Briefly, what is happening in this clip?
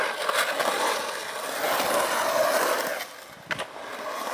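Polyurethane skateboard wheels rolling on a concrete bowl: a steady rolling noise that swells and fades as the skater carves up and down the walls.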